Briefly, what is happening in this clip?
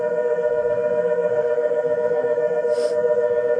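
Electric departure buzzer sounding one steady two-tone buzz throughout, signalling the train is about to leave, with two brief hisses over it.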